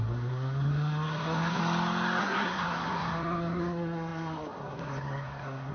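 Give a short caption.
Honda Civic Shuttle rally car's B20 VTEC engine revving hard under acceleration.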